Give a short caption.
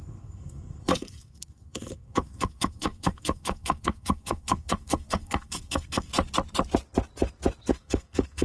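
Cleaver chopping a red onion on a wooden cutting board.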